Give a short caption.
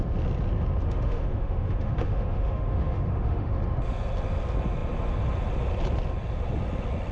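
Wind buffeting the microphone of a camera on a moving bicycle, over the steady noise of city traffic.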